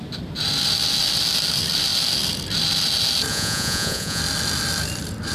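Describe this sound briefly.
Small DC toy motors of a model tractor and chaff cutter whirring with a high whine and a light gear rattle, turning the cutter's flywheel through a belt.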